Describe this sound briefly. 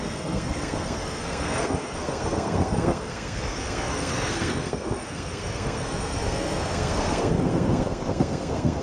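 MAGMA unmanned aircraft's small jet engine heard from an onboard camera: a steady high whine over a loud rush of air, with buffeting thumps on the microphone.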